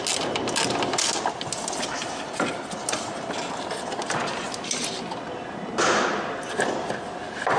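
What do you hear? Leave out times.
Irregular metallic clicks and rattles of hand tools and hose fittings as a hose is disconnected and unbolted in a car's engine bay.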